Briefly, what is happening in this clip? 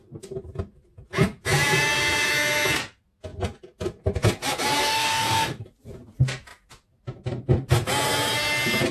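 Cordless electric screwdriver backing out the screws of a welder's sheet-metal casing.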